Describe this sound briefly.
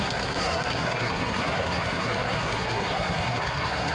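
Farmall Super C tractor's four-cylinder engine running steadily under load while it drags a blade through loose tilled dirt.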